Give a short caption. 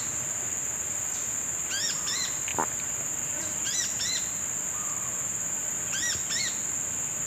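Steady high-pitched insect drone.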